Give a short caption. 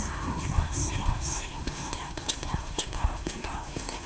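Close-miked ASMR mouth sounds.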